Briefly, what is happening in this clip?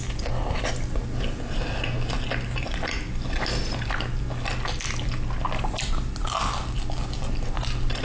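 Close-miked chewing and biting of a slice of shrimp and cheese pizza, with many small sharp crunches and mouth clicks over a steady low hum.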